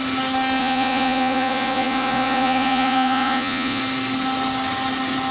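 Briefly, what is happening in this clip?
CNC wood router at work: the spindle motor runs with a steady hum and the bit cuts an ornate 3D relief into a wooden panel, with a constant noisy hiss from the cutting.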